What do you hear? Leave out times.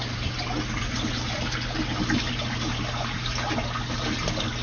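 Water trickling steadily into a caiman's enclosure pool, over a low steady hum.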